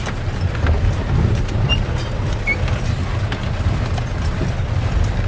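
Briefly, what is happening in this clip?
Jeep cabin on a rough, rocky dirt road: a steady low engine and road rumble, with irregular knocks and rattles as the vehicle jolts over stones.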